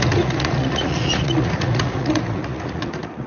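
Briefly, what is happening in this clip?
Electric O-gauge model train running on tubular three-rail track.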